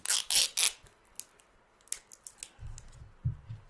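Hands tying off the neck of an inflated latex balloon: a quick cluster of rubbing and stretching noises in the first second, then a few faint clicks.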